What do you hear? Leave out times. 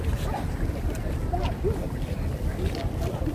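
Wind buffeting a phone microphone as a low, uneven rumble, with faint chatter of people in a walking group.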